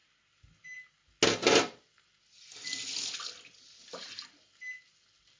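Running water from a tap in two spurts: a brief loud splash, then a longer hiss. A faint short high beep repeats about every two seconds.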